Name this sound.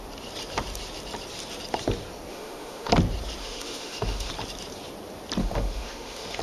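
fishing reel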